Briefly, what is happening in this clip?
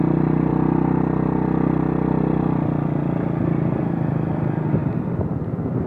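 Small motorcycle engine running while being ridden.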